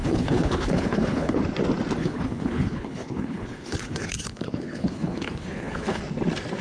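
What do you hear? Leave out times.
Off-road dirt bike's engine running as the bike works along a steep, rough forest trail, its sound rising and falling, with wind noise buffeting the helmet-mounted microphone and a few knocks from the bike over the ground.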